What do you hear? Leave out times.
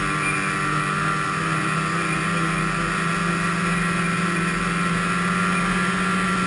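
Snowmobile engine running at a steady cruising speed, heard from the rider's own sled.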